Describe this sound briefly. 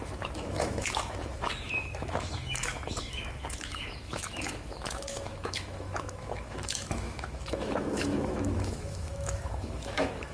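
Close-up eating sounds: two people chewing paratha and chicken curry with mouth smacks and small wet clicks, and tearing the flatbread by hand.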